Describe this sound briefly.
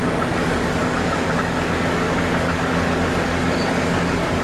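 Dump truck's diesel engine running steadily with the box raised.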